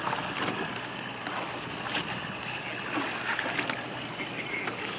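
Water lapping against a boat's hull over a faint, low, steady hum, with a few light ticks scattered through.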